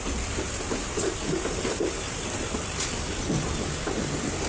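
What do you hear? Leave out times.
Sheep and goats eating fodder.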